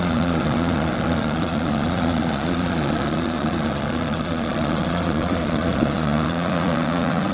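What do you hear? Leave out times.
Diesel engine of a pick-and-carry hydra crane running steadily, its speed rising and falling several times while the crane works a lift.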